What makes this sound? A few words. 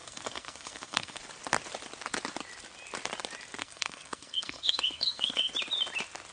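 rain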